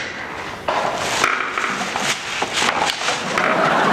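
Irregular sharp knocks and clatters, then a steady rushing noise that swells near the end.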